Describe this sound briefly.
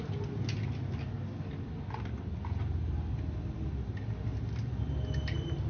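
Plastic toys clattering and knocking together in a water-filled plastic tub as they are rummaged through and lifted in a plastic basket, a scatter of light clicks over a steady low hum.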